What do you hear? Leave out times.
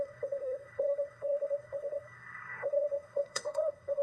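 Icom IC-746 receiver tuned across the 40-metre CW band, heard through a SCAF-1 CW audio filter. Steady band hiss with whistles that sweep in pitch as the dial passes carriers.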